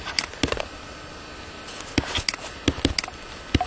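Stylus tip tapping and clicking on a tablet-PC screen while handwriting: a scattered run of short, sharp clicks.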